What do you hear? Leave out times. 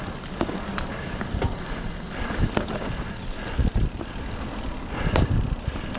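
Mountain bike riding fast down a dirt singletrack: wind buffeting the microphone over tyre noise, with repeated short clatters and knocks as the bike jolts over bumps.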